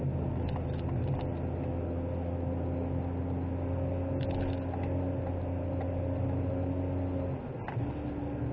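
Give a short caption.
Suzuki Wagon R kei car's small three-cylinder engine and road noise heard from inside the cabin while driving.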